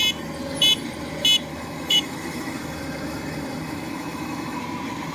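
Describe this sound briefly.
Kubota DC93 rice combine harvester's diesel engine running steadily as the machine crawls on its tracks through a muddy field.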